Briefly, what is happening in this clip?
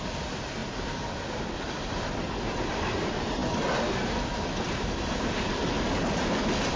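Coal train passing at close range.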